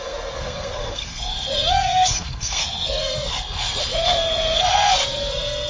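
Electric motor and gear whine of a 1/20 scale radio-controlled construction model at work. The pitch slides up and down, holding briefly between changes, as the machine's load and speed vary, over a low rumble.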